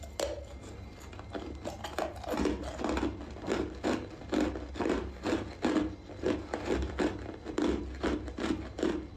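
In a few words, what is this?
ice chewing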